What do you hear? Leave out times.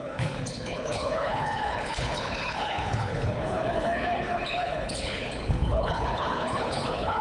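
A volleyball rally in an echoing indoor hall: sharp hits of the ball and sneakers squeaking on the wooden court, over players' calls and crowd noise.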